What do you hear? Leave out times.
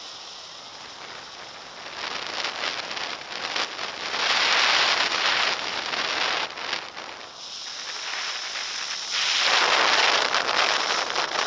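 Wind rushing over a pole-held action camera's microphone in paragliding flight.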